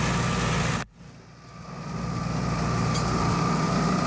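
Tractor engine running steadily under load, with a thin steady whine over its low hum. About a second in the sound drops away suddenly and builds back up over the next second or two.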